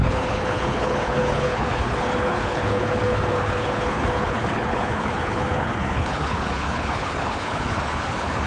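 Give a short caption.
Steady roar of dense freeway traffic, tyres and engines of cars and trucks passing.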